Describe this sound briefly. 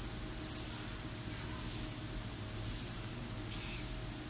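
Cricket chirping.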